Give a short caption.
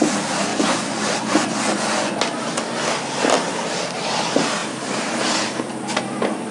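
A cloth rubbing chalk off a blackboard.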